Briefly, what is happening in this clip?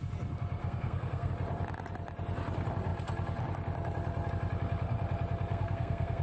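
Motorcycle engine running.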